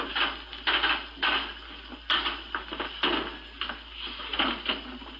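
Hurried, irregular clattering and knocking of kitchen cabinet drawers and dishes being handled, several knocks a second.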